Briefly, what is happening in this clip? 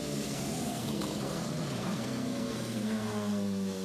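Several sport motorcycles riding past one after another, their engines revving up and dropping in pitch as each goes by, in repeated waves.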